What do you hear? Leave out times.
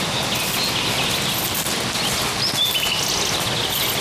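Small birds chirping and calling on and off over a steady outdoor hiss.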